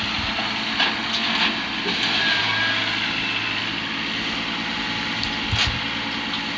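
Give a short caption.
Small tractor's engine running steadily while driving, with a hiss and scattered knocks and rattles throughout.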